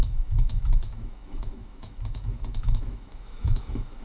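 Irregular clicking and tapping of a computer keyboard and mouse on a desk: a dozen or so quick clicks in small clusters, each with a low knock under it.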